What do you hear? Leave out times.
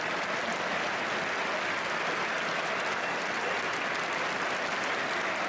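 Football stadium crowd applauding: a dense, steady clatter of many hands clapping.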